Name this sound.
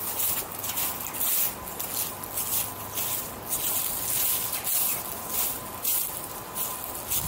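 footsteps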